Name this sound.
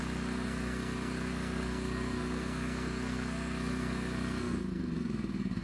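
excavator engine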